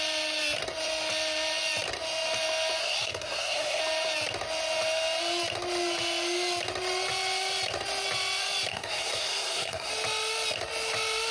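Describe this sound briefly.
Small electric motor and gear mechanism of a Minions coin-eating piggy bank running nonstop on a bench power supply, its whine rising slowly in pitch as the voltage is turned up well past its rating. Over the whine the mechanism clicks in a rapid, regular beat.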